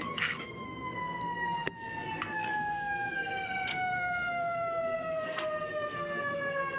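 Fire engine siren climbing to its top pitch about half a second in, then falling slowly and steadily in pitch. A few sharp clicks sound over it.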